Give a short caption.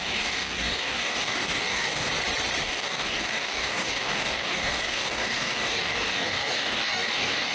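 Band sawmill running, a loud, steady hiss with an even whine.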